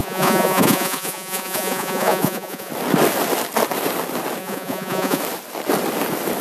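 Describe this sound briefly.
Irregular rustling and crackling with scattered short knocks, the handling noise of people at work on paper and desks.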